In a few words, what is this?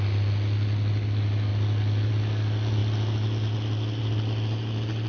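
tractor engine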